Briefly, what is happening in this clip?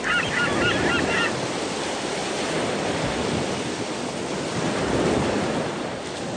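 Wind gusting on the microphone over choppy open water, with waves washing, rising and falling in level.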